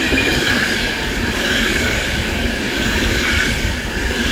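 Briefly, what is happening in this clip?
PKP Intercity express train, an EU44 (Siemens Taurus) electric locomotive and its passenger coaches, passing at speed.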